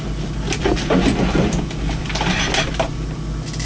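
Handling noises of test equipment being moved on a workbench: irregular knocks, clicks and scrapes, over a steady low electrical hum.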